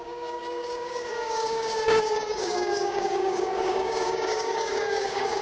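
Turismo Carretera race car engines at high revs passing on the straight, a loud sustained drone that drops in pitch near the middle. A sharp pop stands out a little after one and a half seconds in.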